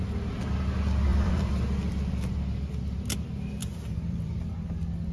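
Kitchen scissors scraping the scales off a tilapia, heard as a few sharp metallic clicks and scrapes, the clearest about three and three and a half seconds in. Under them runs a steady low motor-like hum.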